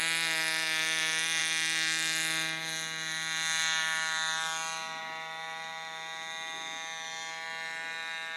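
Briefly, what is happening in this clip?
Model airplane's K&B Torpedo .19 two-stroke glow engine running at high speed.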